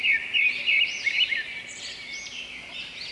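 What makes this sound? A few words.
birds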